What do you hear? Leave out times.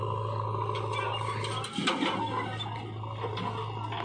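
Diesel engines of a JCB 3DX backhoe loader and a tractor running with a steady low hum.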